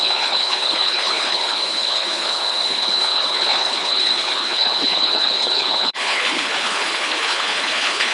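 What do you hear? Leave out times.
3D pellet snack forming machine running, its rollers pressing dough sheets and cutting them into small triangular pellets, with a steady high whine over the machine noise.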